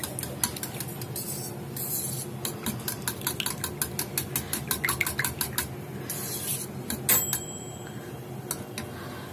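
A metal fork beating flour batter in a steel bowl: quick clinks of the fork against the bowl's side, several a second. About six and a half seconds in comes a sharper metallic clink that rings briefly, and after it the clinks thin out.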